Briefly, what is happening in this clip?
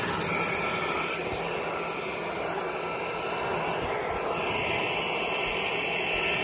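Handheld leaf blower running steadily, a rushing fan sound with a faint whine.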